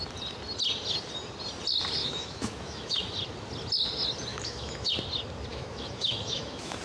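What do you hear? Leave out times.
A songbird calling over and over.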